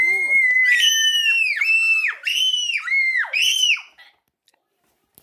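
A child screaming in play: one long, very high-pitched shriek, then about five shorter ones, each dropping in pitch as it ends. The screams stop about four seconds in, and silence follows.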